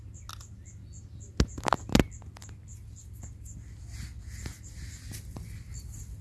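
Tabby kitten eating a mouse, with a few sharp crunches about one and a half seconds in as it chews. A cricket chirps steadily behind, about three or four chirps a second.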